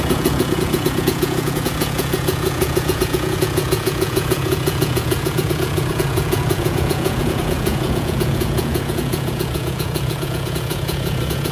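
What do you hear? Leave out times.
The 125 cc two-stroke single-cylinder engine of a restored 1990 Honda CR125 idling steadily.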